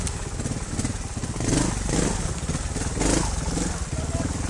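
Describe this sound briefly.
Trials motorcycles ridden slowly over a rocky trail: engines running at low revs, with frequent sharp clicks and knocks of stones under the tyres.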